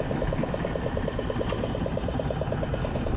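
A small fishing boat's motor running steadily underway, with a fast, even beat, over wind and water splashing against the hull.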